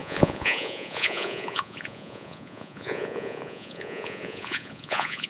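Shallow water sloshing and splashing around a hooked bull shark held at the shoreline, with a few sharp knocks.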